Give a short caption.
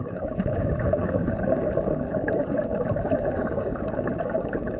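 Scuba diver breathing through a regulator, heard underwater.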